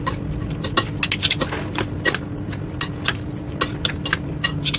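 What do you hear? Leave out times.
Salad being stirred and mixed in a glass bowl.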